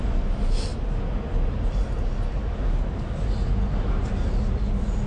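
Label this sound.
vehicle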